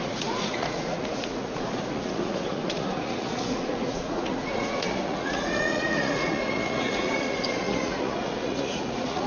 St. Peter's Basilica, Vatican. Looking to Saint Peters tomb.
St. Peter's Basilica, Vatican City. Staring at Saint Peter's tomb.